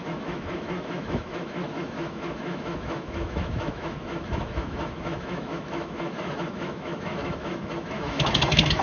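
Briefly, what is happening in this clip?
Cold 8V71 Detroit two-stroke V8 diesel cranking on its starter after a shot of ether, with a steady rapid rhythm.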